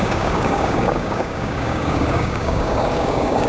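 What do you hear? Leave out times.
Honda NC700X's parallel-twin engine running through a loud aftermarket GPR exhaust while the motorcycle rides along a gravel road.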